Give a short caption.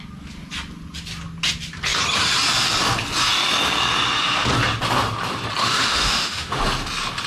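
A wooden door being shut and locked: scraping, rattling and latch clicks.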